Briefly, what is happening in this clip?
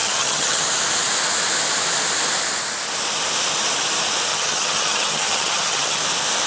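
Waterfall: a steady, loud rush of falling water, with four brief dips in level where the sound shifts slightly.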